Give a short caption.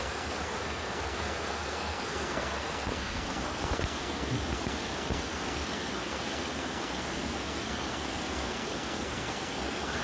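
Steady rush of a rocky creek running through rapids.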